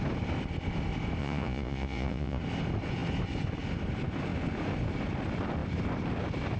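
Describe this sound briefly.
Vehicle engine running steadily while driving, with wind noise on the microphone.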